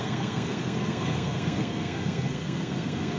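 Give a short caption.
Engine and propeller noise of a small high-wing propeller plane at takeoff power, heard inside the cabin.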